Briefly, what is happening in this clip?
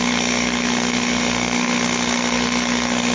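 A few faint clicks.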